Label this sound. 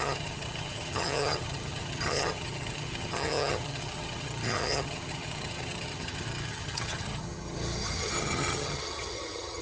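bench grinder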